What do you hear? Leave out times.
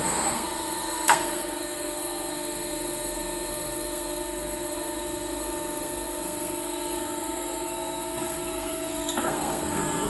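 Schwarze-Robitec CNC tube bending machine running with a steady hum, broken by sharp clunks at irregular intervals and two short swells of rushing noise.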